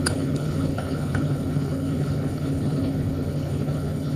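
Steady low hum, with three faint light clicks in the first second and a half as tweezers place a tiny conductive pad on a rubber remote-control keypad.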